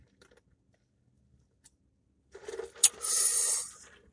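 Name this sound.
drinking straw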